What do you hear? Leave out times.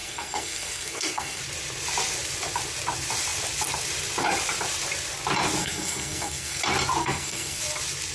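Carrots stir-frying in oil in a pan for kinpira, sizzling steadily.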